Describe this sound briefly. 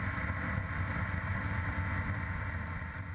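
Honda Gold Wing GL1800's flat-six engine running at a steady cruise, under a steady rush of wind and tyres on the wet road.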